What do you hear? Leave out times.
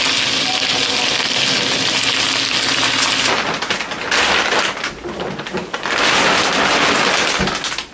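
Pork chops frying in a hot pan.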